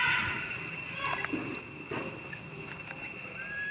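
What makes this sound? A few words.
monkey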